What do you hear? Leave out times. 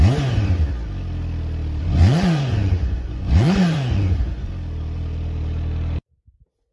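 Kawasaki Z H2's supercharged 998 cc inline-four idling.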